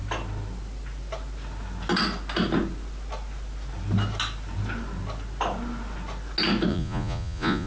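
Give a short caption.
Metal clicks and knocks from adjusting a lathe's four-jaw chuck with a chuck key and turning it by hand while centring a stainless steel bar against a dial indicator, ending in a quick run of about eight taps, the loudest part.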